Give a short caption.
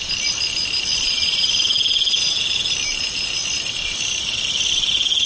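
Night insects chirping.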